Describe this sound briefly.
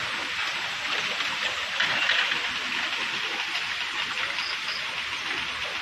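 Steady hiss of flowing river water.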